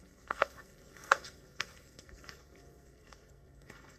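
Spoon stirring cooked prawns in a thick sauce in a frying pan, clicking against the pan three times in the first two seconds.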